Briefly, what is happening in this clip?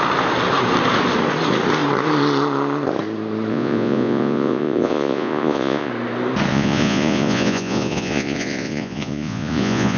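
Mitsubishi Lancer Evolution rally car's turbocharged four-cylinder engine driven hard as it passes. The pitch climbs and drops again and again through gear changes and lifts off the throttle. The sound changes abruptly several times between separate passes.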